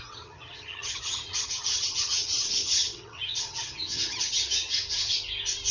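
Long-haired guinea pig moving about in straw bedding beside her newborn pups: a fast, irregular run of high rustling and squeaky sounds, starting about a second in.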